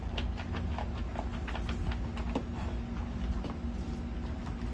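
A dog eating dog food from a plastic bowl: quick, irregular crunching clicks of chewing and of teeth against the bowl, over a low steady rumble.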